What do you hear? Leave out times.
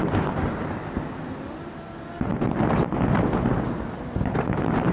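Aerial fireworks finale: volley after volley of shell bursts, a dense run of rapid bangs and crackling.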